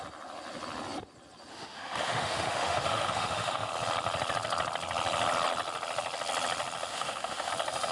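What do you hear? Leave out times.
Bell 206 JetRanger helicopter lifting off, flying close and coming back in to hover.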